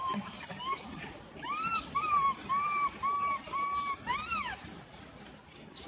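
Infant long-tailed macaque crying: short, arching whimper calls, a quick run of about six from about two seconds in, then a higher call that rises and falls, with fainter ones before and after.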